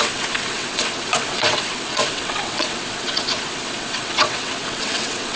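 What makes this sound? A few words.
wood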